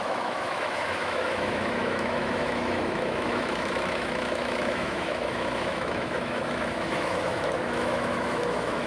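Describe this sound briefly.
Drum wood chipper running loud and steady, its motor hum under a dense rapid clatter of wood scraps and offcuts being fed in and chipped.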